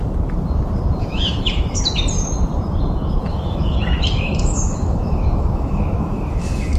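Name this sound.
bird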